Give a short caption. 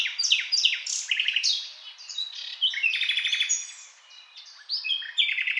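Nightingale singing.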